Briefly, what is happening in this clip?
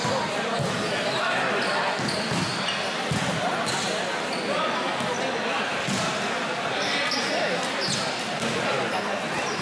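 Hubbub of many voices echoing in a large gymnasium.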